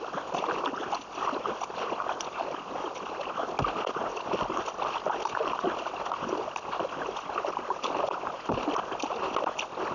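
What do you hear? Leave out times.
A kayak being paddled: irregular splashing, sloshing and dripping of water from the paddle strokes, with small knocks.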